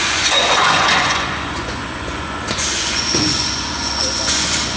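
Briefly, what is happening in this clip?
Automatic beer bottling machine running: a steady low machine hum with clicks and knocks of the mechanism and repeated hisses of released gas.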